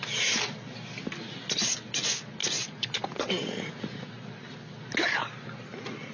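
Commotion in a crowded classroom, recorded on a phone: harsh, distorted bursts of voices and knocks over a noisy background, the loudest about four and a half seconds in.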